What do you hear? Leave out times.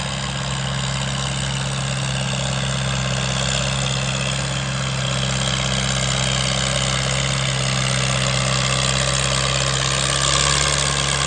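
Antique tractor engine running steadily under load while pulling a weight-transfer sled.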